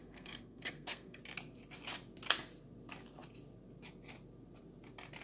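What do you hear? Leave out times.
Scissors snipping through paper: a run of short, sharp snips at an uneven pace.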